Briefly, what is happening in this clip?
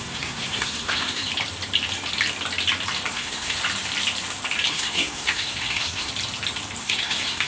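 Battered catfish pieces going into hot oil in a wok.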